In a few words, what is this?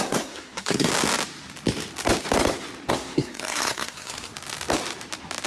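fireworks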